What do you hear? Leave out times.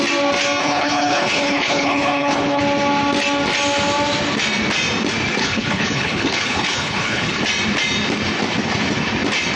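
Indian Railways LHB passenger coaches rolling past close by.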